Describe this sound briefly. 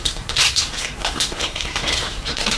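Foil wrapper of a Pokémon card booster pack crinkling and tearing as it is worked open by hand: a run of irregular crackles, with louder bursts now and then.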